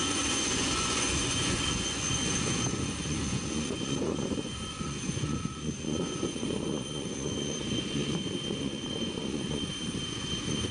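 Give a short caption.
Boeing 747-400 freighter's jet engines running on the ground: a steady low rumble with a thin high whine.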